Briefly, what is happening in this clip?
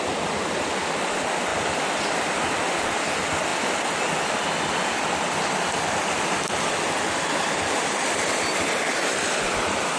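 Steady rush of flowing creek water.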